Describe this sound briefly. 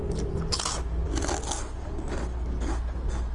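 Crunchy food being bitten and chewed close to a clip-on lapel microphone.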